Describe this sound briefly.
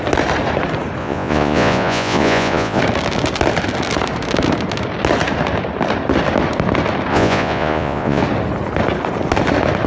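Consumer fireworks going off close by: a ground fountain spraying sparks amid a dense run of rapid crackles, pops and sharp bangs from firecrackers.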